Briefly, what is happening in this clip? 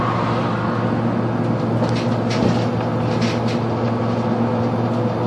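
Cabin noise inside a Solaris Urbino 18 III Hybrid articulated city bus driving along a main road: a steady drivetrain hum with road noise and scattered light interior rattles.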